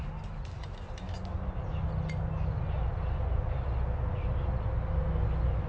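Wood campfire burning, with a few scattered crackles and snaps over a steady low rumble.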